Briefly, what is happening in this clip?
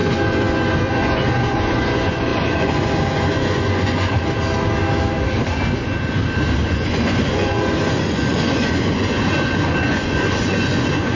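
Double-stack container train cars rolling past close by, a steady rumble of wheels clacking on the rail.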